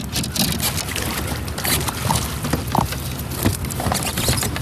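A small bluefish splashing at the surface as it is reeled in and scooped into a landing net, with irregular knocks and rattles against the plastic hull of a pedal kayak.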